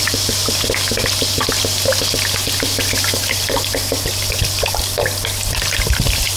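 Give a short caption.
Ginger beer poured from a plastic bottle into a slow cooker pot over meat and onions.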